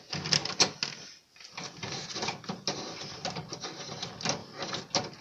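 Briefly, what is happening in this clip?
Chicken eggs being turned by hand on an incubator's plastic mesh tray: irregular light clicks and scrapes of eggshell on shell and plastic.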